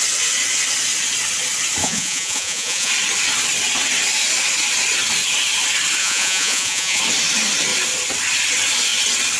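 Pieces of Bombay duck (lote fish) sizzling in hot oil and onion-garlic masala in a wok, the sizzle starting suddenly as the fish goes in and keeping on as it is stirred with a metal spatula. There is a single knock about two seconds in.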